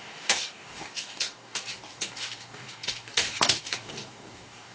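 A dog and a cat play-fighting on a parquet floor: an irregular scuffle of about a dozen sharp clicks and knocks from claws and paws on the wood over roughly three and a half seconds.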